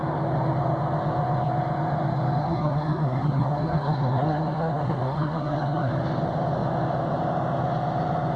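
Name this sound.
engine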